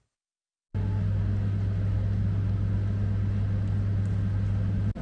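Steady low rumbling hum of background ambience, broken near the start by a short dropout with two brief hissy clicks; near the end the hum gives way to a different, more even background noise.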